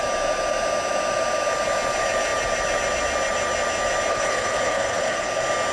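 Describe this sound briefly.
Stampin' Up! heat tool (a handheld craft heat gun) running steadily, blowing hot air to dry wet watercolour paper: an even rush of air with a steady whine over it.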